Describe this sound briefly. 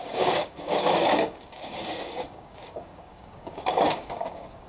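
A partly stripped metal air conditioner being tipped over and shifted on a workbench.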